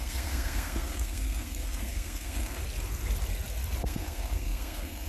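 Small stream trickling steadily, with two sharp clicks, one at the very start and one about three and a half seconds in.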